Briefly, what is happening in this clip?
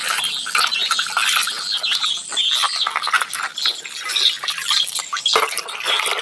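A plastic toy truck being dunked and swished in a bucket of soapy water: irregular splashing and sloshing with many small clicks and knocks.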